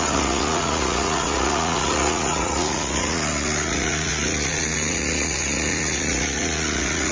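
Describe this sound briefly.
Small engine of a walk-behind rotary tiller running steadily under load while its tines churn through the soil.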